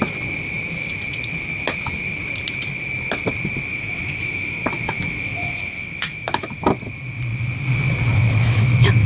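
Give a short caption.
Steady high chirring of crickets, with scattered light clicks of chopsticks and a spoon against metal bowls as sago dough is twirled up and stirred into soup.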